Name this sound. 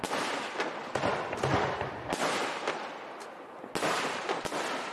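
fireworks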